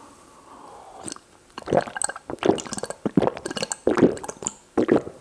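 Close-miked slurping and gulping as liquid is drunk from a bowl: a string of short, irregular wet sips and swallows that starts about two seconds in and lasts about three seconds.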